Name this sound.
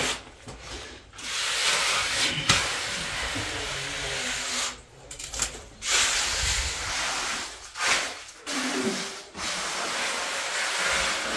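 scraping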